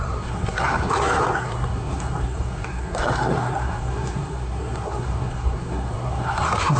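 Lake water sloshing and lapping against a wooden dock in short swashes. It grows into louder, busier splashing over the last second or so.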